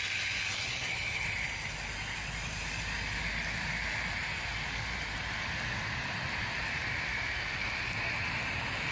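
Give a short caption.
4x4 RC car's motor and drivetrain whining steadily as it drives through snow, the pitch shifting up and down a few times with the throttle.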